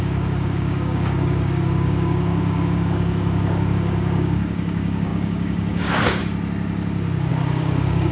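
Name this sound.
tractor engine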